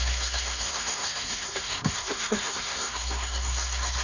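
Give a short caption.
A folded rag pad wiped and rubbed over a guitar's spruce top as deep red dye is worked in: faint, steady scuffing strokes.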